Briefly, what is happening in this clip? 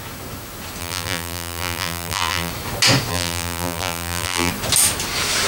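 Handling noises.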